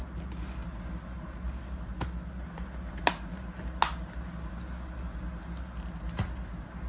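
Black plastic DVD keep case being closed and handled: a few sharp plastic clicks and taps, the loudest two about three and four seconds in, over a steady low background hum.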